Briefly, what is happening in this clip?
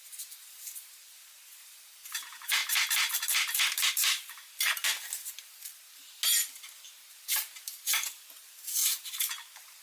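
Kitchen knife slicing vegetables on a cutting board.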